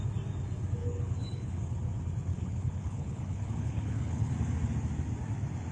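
Heavily loaded semi-truck driving past, its engine a steady low rumble.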